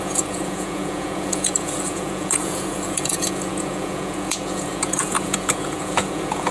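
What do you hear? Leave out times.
Small plastic building bricks clicking as parts are snapped together and handled by hand.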